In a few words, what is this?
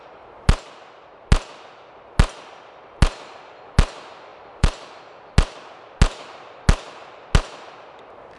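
pistol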